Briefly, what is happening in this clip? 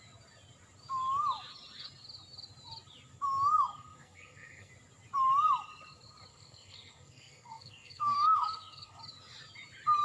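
Birdsong.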